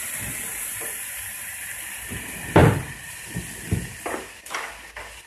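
Chicken and vegetable skewers sizzling on a hot ridged grill pan, a steady hiss that fades near the end. One loud knock comes about halfway through, and a few lighter knocks follow.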